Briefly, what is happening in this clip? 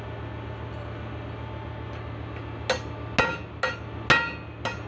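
Hand hammer striking metal in scattered runs of quick, ringing blows with long pauses between, as work goes on renewing a mooring winch's brake lining. A steady low hum runs underneath.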